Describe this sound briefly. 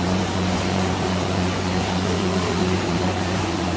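Air bike (airdyne) fan whooshing as it is pedaled hard from a standing position.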